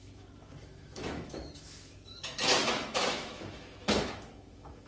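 Kitchen oven door opened and shut as a foil-lined baking sheet goes in: a clunk about a second in, a longer scraping sound around the middle, and a sharp bang of the door closing just after four seconds.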